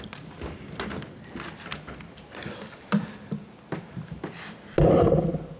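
Small clicks and taps from handling a laptop cable and adapter at a lectern, picked up by the lectern microphone. About four and a half seconds in there is one loud thump with a short low rumble.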